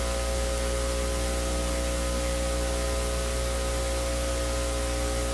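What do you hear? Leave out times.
Steady hiss with an electrical hum made of several fixed tones. It is the noise floor of an old recording transfer, with no programme sound.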